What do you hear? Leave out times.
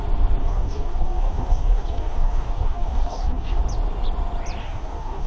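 Distant Embraer E190's twin GE CF34-10E turbofans on approach: a steady low rumble with a faint engine whine. Small birds chirp repeatedly over it.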